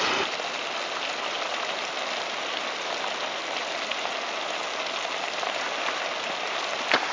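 Wood fire burning in a stacked-stone rock oven, then a quieter steady hiss with faint scattered ticks from glowing coals and a pan of vegetables cooking under the hot stone lid. A sharp click and a few footsteps on leaf litter come near the end.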